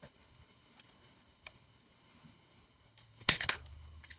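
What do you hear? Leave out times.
Rapid, scratchy taps and strokes of a small tool worked over a paper tag.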